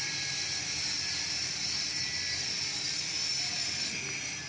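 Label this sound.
background noise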